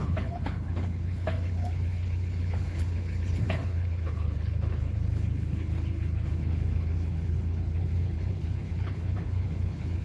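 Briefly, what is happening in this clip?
Vehicle engine running with a steady low hum while driving slowly, heard from inside the cab, with scattered knocks and rattles.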